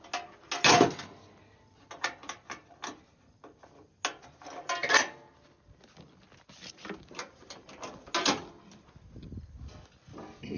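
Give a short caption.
Metal clicks, clanks and knocks from the steel linkage and sheet-metal body panels of a Simplicity SunRunner riding mower being moved by hand. The knocks come at irregular intervals.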